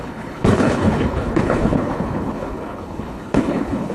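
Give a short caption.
Aerial firework shells bursting.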